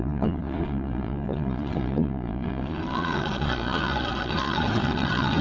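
Spinning fishing reel being cranked to retrieve line, a wavering whir that starts about halfway through and rises and falls with the cranking. It sits over a steady low hum and a few soft knocks against the kayak.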